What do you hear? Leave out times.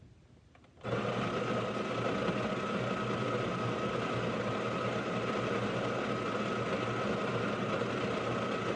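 Electric burr coffee grinder grinding beans into a glass jar: a click.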